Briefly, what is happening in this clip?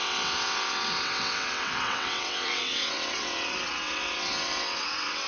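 Oster PowerPro cordless horse clipper running with a faint, steady buzz as it clips the short hair on a horse's muzzle and jaw.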